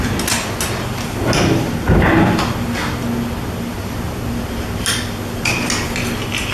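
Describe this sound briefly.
Metal Meccano strips and plates clinking and rattling as the model airplane is handled, with scattered sharp clicks.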